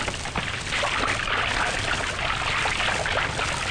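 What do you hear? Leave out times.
Water splashing and trickling in an irregular run of short splashes, with no steady rhythm.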